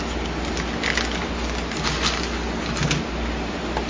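Hands rummaging in a small cardboard box and handling a plastic-wrapped cable: scattered light crackles and clicks of plastic and cardboard over a steady low hum.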